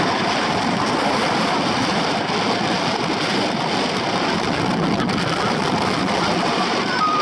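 Expedition Everest's steel roller coaster train running fast along the track: a steady rush of wheel and track noise mixed with wind.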